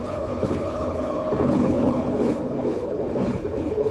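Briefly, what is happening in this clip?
Linear-induction-motor light metro train running at speed along its guideway, heard from inside the front car: a steady motor whine over the rumble of wheels on rail, with scattered clicks from the track.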